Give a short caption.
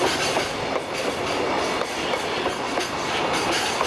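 Freight train container flatcars rolling past close by: a steady rumble of steel wheels on rail with a continual clickety-clack over the rail joints.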